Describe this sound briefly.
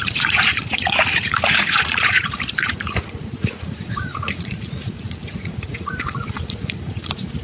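Wet mud being slapped and smeared by hand onto a mud furnace.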